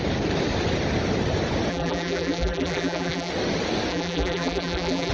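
Steady rush of ocean surf with wind buffeting the microphone, mostly a low rumble.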